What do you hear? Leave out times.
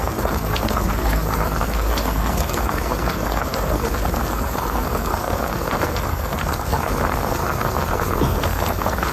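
Pork and fish pieces in an aluminium pot bubbling steadily on the stove, a continuous fine crackle of a simmering braise.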